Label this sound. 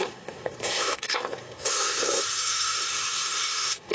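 drill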